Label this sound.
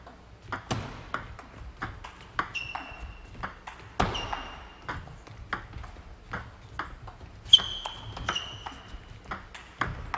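table tennis ball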